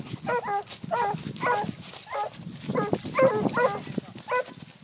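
Porcelaine hound giving tongue in a quick, uneven run of short, high yelping barks, about two or three a second. It is the voice of a tracking hound working a wild boar's scent on a long lead.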